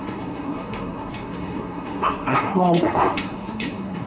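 A Boxer dog gives a short burst of vocalizing, a few quick pitched yelps and barks, about two seconds in and lasting about a second.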